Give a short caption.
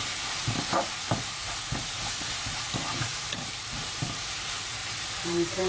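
Tiny dried anchovies sizzling in oil in a wok while a wooden spatula stirs and tosses them, the final stir as sesame seeds go in. A steady hiss, broken by irregular clicks and scrapes of the spatula against the pan.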